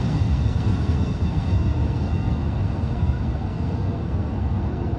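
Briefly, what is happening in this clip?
Freight train moving through the rail yard: a low rumble of wheels on track with a high-pitched squeal over it, both fading steadily as the train draws away.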